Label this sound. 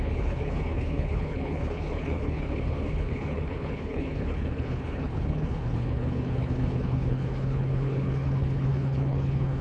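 bus engine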